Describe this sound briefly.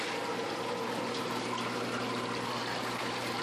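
Steady running and splashing water from a reef aquarium's overflow and sump, with a steady low hum, most likely the pump.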